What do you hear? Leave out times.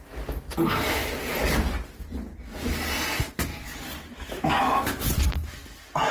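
A person breathing hard and scraping over rock while crawling through a tight cave passage, in irregular noisy bursts.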